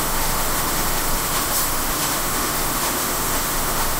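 Lamy Safari fountain pen's steel nib scratching softly across paper as words are handwritten, in short irregular strokes.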